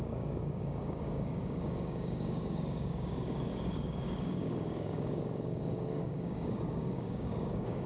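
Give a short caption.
KTM 1290 Super Duke R's V-twin engine running under way.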